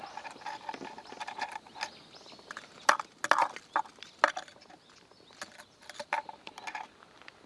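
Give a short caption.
Handling noise of unhooking a largemouth bass with pliers.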